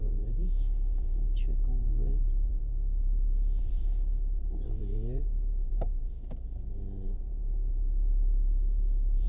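Steady low rumble of a car heard inside its cabin as it starts moving slowly, easing briefly about six and a half seconds in, with a few soft murmured words over it.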